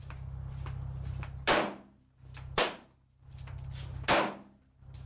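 Kriss Sphinx SDP 9mm semi-automatic pistol fired four times in slow single shots, about one to one and a half seconds apart, each a sharp crack with a short ring-out. A low rumble runs between the shots.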